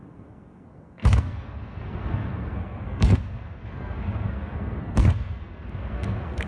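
Aerial firework shells bursting: three loud booms about two seconds apart, each followed by a rolling rumble, then a rapid crackle of small pops near the end.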